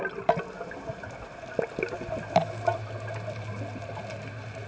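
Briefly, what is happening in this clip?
Scuba regulator breathing heard underwater.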